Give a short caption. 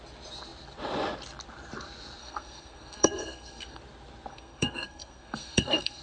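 Fork and dishes clinking during a meal of eggs: about half a dozen sharp, separate clinks spread through, a couple of them ringing briefly, with softer chewing noises between.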